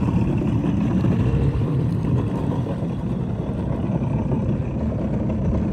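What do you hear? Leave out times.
Yamaha jet ski's engine running as it pulls away across the water, with water churning at the stern.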